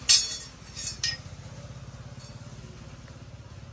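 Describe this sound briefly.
Steel clinking against a metal motorcycle brake disc.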